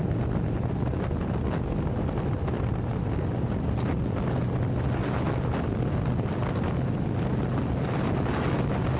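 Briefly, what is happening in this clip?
Motorcycle riding on a wet road: steady wind rush over the microphone over a low, steady engine drone.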